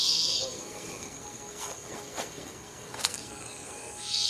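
Insects buzzing as a high, steady hiss. It fades away about a second in and swells back near the end, with a few faint ticks in the quiet stretch between.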